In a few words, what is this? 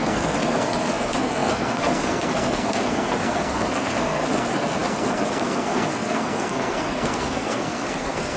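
rain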